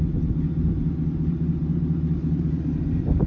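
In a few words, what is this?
breathing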